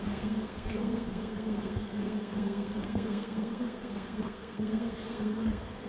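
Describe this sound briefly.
A swarm of honey bees buzzing in a steady, pitched hum, the bees stirred up as they are brushed off a fence into a box, with occasional light knocks.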